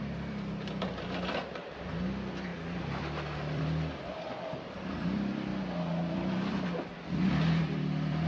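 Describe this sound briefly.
Lifted rock-crawler engines working up a steep sandstone ledge.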